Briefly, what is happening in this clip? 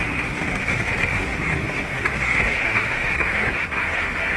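Go-kart engine running under power at racing speed, heard from a camera mounted on the kart, mixed with rushing air; the sound stays steady with no sharp breaks.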